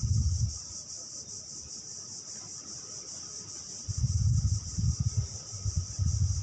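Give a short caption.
Steady high-pitched insect chorus, crickets or similar.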